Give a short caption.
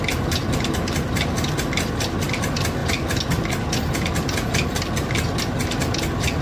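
Belt-driven farm huller (thresher) running, its engine and drive belts and pulleys turning with a steady, fast mechanical clatter.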